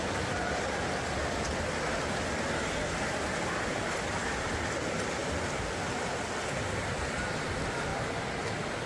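Water polo players swimming fast freestyle across the pool, a steady wash of splashing water.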